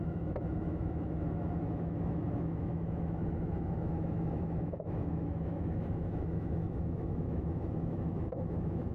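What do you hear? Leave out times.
Sotetsu 9000 series electric train running along the line, heard from inside the car: a steady hum from the Hitachi IGBT-controlled traction motors and right-angle cardan gearing over continuous rolling and track noise.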